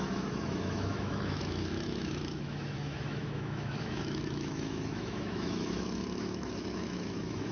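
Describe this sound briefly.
Several small garden tractor engines running together and revving, their pitch rising and falling as the machines drive and push.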